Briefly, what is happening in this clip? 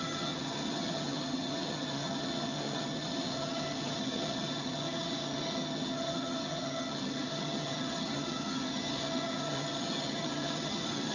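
CNC router running, its spindle head moving across a sheet on the bed: a loud, steady mechanical drone with a higher tone that comes and goes several times.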